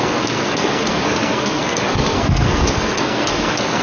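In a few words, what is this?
ticking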